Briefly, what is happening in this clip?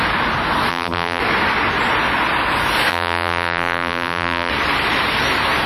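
Steady, even rush of road traffic noise with no distinct events.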